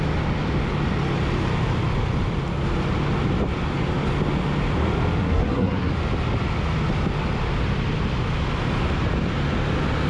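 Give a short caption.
A vehicle engine running steadily, with wind noise on the microphone.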